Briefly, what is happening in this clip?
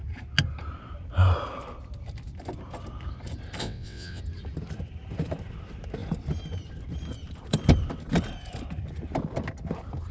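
Irregular clicks, taps and rattles of hands working plastic wiring connectors and small parts at a car's steering column.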